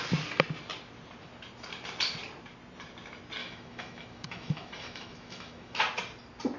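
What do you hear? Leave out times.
A kitten batting a ring of cardboard tube across a tile floor: irregular light knocks, clicks and short scuffs as the ring skitters and the kitten scrambles after it.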